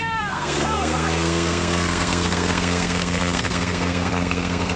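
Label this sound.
tractor engine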